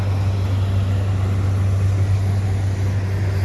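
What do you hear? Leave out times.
Canadian Pacific double-stack freight train rolling slowly past, with a steady low diesel drone under it and a few faint clicks from the cars.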